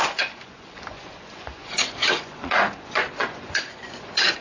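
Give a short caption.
Small metal side-dish bowls clinking and clattering as they are set down from a tray onto a table.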